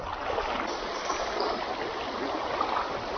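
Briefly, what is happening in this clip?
Swift river current rushing steadily past a wading angler, with a few sharp ticks.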